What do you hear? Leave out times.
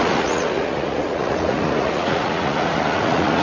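Surf washing onto a sandy beach.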